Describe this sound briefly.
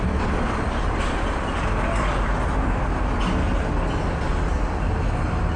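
Heavy truck engines running with a loud, deep, steady rumble that swells slightly now and then, over general street noise.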